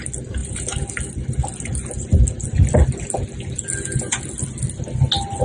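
Melted-butter sauce being stirred in a pan with a silicone spatula: small wet liquid sounds and scattered light clicks, with two louder knocks about two and a half and three seconds in.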